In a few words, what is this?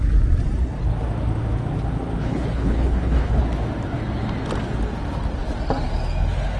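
car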